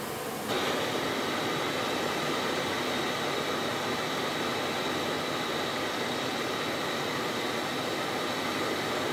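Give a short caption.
Gas torch flame running steadily as it heats a joint for silver soldering.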